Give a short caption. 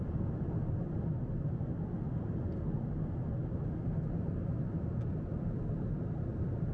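Steady cabin noise of a Boeing 777-200 airliner at cruise, heard from a window seat inside the cabin: an even, low-pitched rush of engines and airflow.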